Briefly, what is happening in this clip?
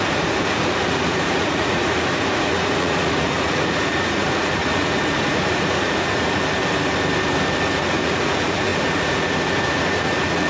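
Haas CNC lathe turning a bicycle front hub: the spindle runs steadily while the tool cuts, a steady whirring noise with a faint high whine.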